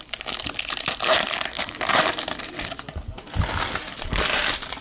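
Foil trading-card pack wrapper crinkling and rustling as hands tear it open and handle it, with louder rustles about one and two seconds in and again near the end.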